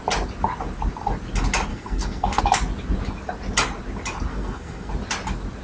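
Metal wire dog crate clinking and rattling in irregular sharp clicks, a few a second, as two dogs nose and mouth at its bars.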